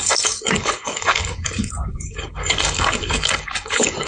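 Close-miked eating sounds: chewing with crunching and scattered sharp clicks. A metal fork clinks on a plate about four seconds in.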